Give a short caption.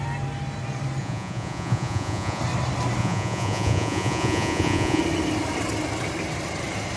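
Passenger train coaches rolling past close by, a steady rumble of steel wheels on rail.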